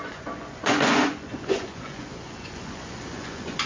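Hand tools clicking against the metal arm of a Bernina 217 industrial sewing machine during disassembly: a loud double clack about a second in, a softer one shortly after, and a faint tick near the end.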